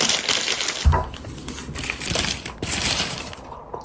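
Paper sandwich wrapper crinkling and rustling as a Subway sandwich is unwrapped, dense and loudest in the first second. A single low thump comes about a second in, followed by quieter, scattered crinkles and clicks of the paper.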